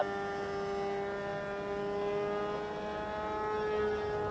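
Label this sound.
model airplane engine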